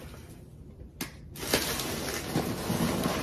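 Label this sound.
paper bag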